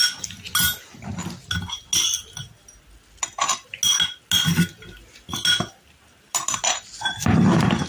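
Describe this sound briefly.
A metal spoon clinking and scraping against a bowl holding dry garden cress seeds, many sharp ringing clinks in quick succession.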